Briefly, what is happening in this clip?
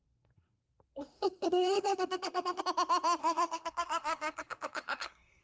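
A girl laughing loudly in a rapid, even 'ha-ha-ha' cackle, in two long runs.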